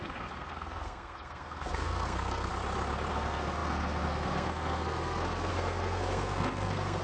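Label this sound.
tractor engine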